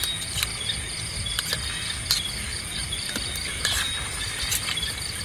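Crickets and other night insects chirping in a steady, pulsing chorus, with scattered sharp crackles from a wood campfire.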